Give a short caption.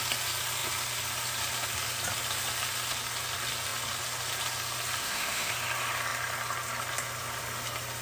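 Meat and potato chunks sizzling as they fry in a saucepan, with chopsticks stirring them.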